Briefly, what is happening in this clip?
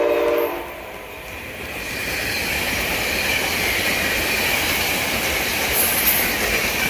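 SEPTA Regional Rail commuter train passing at speed, its wheels clattering loudly on the track.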